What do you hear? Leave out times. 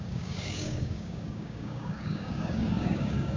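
Motorcycle engine running at riding speed.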